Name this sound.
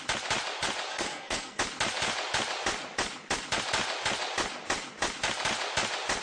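airsoft gun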